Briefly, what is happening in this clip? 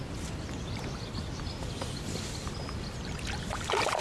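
A hooked F1 carp splashing at the surface of the water while it is played on a pole. There are five short splashes at uneven gaps.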